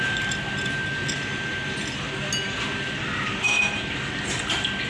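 A single sharp clink of ceramic crockery, a plate or bowl knocked, about three and a half seconds in, ringing briefly. Faint small clicks of handling and a steady background hum run under it.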